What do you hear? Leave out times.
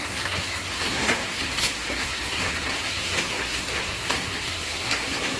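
Steady rain falling onto standing water, with many scattered sharper ticks of individual drops.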